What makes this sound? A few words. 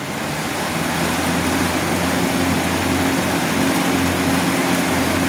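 cooler fan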